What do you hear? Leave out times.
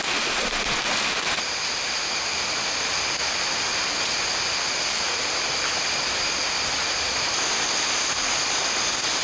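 Jungle ambience of steady rushing running water.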